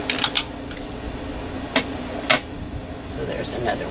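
We Are Memory Keepers corner rounder punch clicking as it is worked on small cardstock pieces: a quick run of light clicks at the start, then two sharp snaps about two seconds in, the second the loudest.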